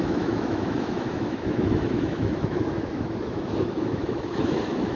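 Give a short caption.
Sea surf washing onto the shore in a steady wash of noise that swells now and then, with wind buffeting the microphone.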